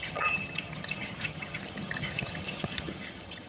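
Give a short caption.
Cats eating their food, faint chewing with scattered soft clicks and taps spread through the quiet.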